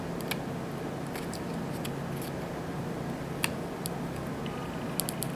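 Light handling clicks as fingers press and lift an adhesive dust-removal sticker on a smartphone's screen and glass protector: a few scattered clicks, with a quick run of three near the end.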